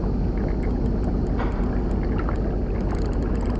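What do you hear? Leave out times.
Steady wind rumble on an action camera's microphone.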